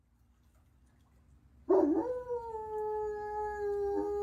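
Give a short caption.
German Shepherd howling along with a siren.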